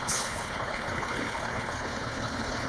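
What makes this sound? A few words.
fire truck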